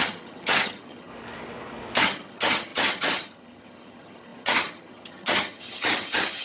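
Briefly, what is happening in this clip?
CO2-powered paintball gun firing.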